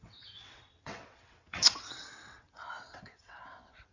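Soft breathy vocal sounds from a person, like whispering or sighing, in short bursts with a sharp click just under two seconds in.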